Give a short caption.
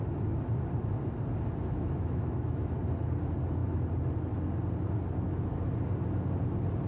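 Steady road, tyre and engine noise heard inside a car's cabin cruising at motorway speed: an even low drone.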